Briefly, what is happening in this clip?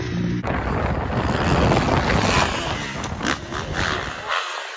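Motocross bike engine revving up and down as the rider goes through corners and jumps, the pitch rising and falling repeatedly.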